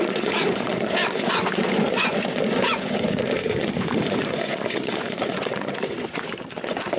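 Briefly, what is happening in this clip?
Hard plastic wheels of a child's foot-pushed ride-on toy motorbike rolling over rough asphalt, a steady rumble.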